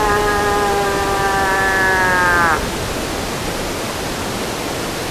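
A long cow moose call, held near one pitch, sagging slightly, then bending down and breaking off about two and a half seconds in. A steady hiss runs underneath.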